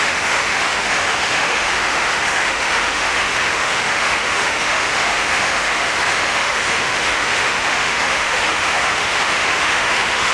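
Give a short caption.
Audience applauding steadily: dense, even clapping that keeps up without a break.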